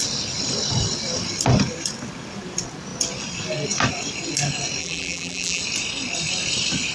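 Handheld fidget spinner being flicked between the fingers: two sharp clicks, about one and a half and three and a half seconds in, and several lighter ticks, over a faint steady high hiss.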